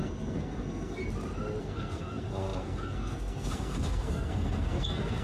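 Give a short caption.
R46 subway car running along the track, heard from inside.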